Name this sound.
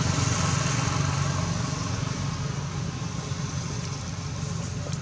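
vehicle engine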